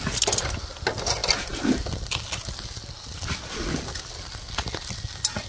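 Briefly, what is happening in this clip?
Long metal tongs poking and raking a tray of glowing charcoal with foil-wrapped fish buried in the coals: scattered clicks and scrapes of metal on coals and foil, with faint crackling.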